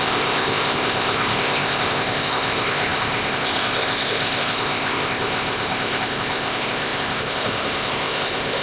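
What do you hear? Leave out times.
Steady hum and hiss of running machinery, with no change in level or pitch.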